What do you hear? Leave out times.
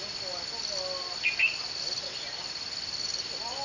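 An insect trilling steadily at a high pitch.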